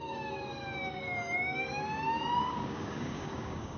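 Siren on a car with a roof light bar: one slow wail that falls and then rises again, cutting off a little under three seconds in, over the noise of passing vehicles.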